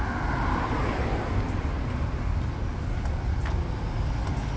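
Road traffic: cars driving along a busy multi-lane road, a steady rumble.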